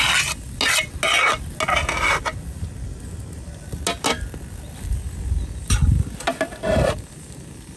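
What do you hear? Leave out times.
Metal spoon scraping and knocking against an aluminium pot as herb rice is spooned and tipped into a cooking pot: a busy run of scrapes and taps.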